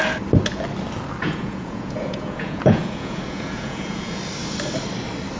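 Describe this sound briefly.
Countertop blender running at full speed, blending frozen banana, yam, nuts and milk into a smoothie.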